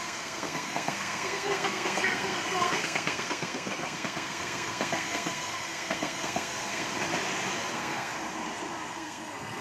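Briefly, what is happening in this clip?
Two coupled Class 444 Desiro electric multiple units passing through a station, their wheels clattering over the rail joints. The noise stays loud.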